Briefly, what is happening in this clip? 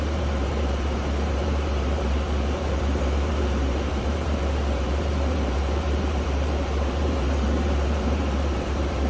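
Concrete mixer truck and concrete pump running steadily, a constant low diesel drone, as the mixer discharges grout down its chute into the pump's hopper.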